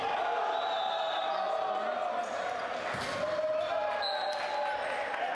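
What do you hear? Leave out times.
Volleyball rally in a gymnasium: players shouting and calling to each other over crowd voices, with sharp hits and bounces of the ball.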